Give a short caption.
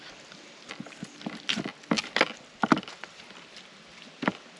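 Knife cutting a raw joint of meat on a wooden cutting board: a series of sharp taps and knocks as the blade meets the board.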